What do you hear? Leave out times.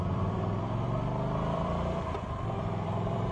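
Cruiser motorcycle engine running under way, heard from the rider's seat.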